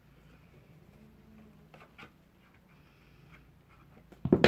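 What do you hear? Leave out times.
Crafting handling noises on a wooden tabletop.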